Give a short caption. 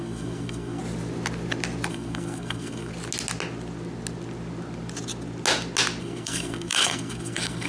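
Plastic clicks and snaps as the back cover of a ZTE flip phone is pried off and the battery is handled.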